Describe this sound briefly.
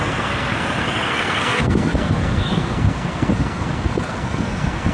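Road traffic noise: a steady wash of passing cars and motorbikes.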